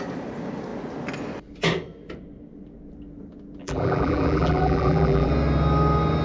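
Steady hangar noise with faint clanks, then after a cut two sharp clicks inside a Leopard 1 tank. Just past halfway the tank's machinery starts up with a loud low hum and a whine that rises in pitch, then levels off and runs steadily.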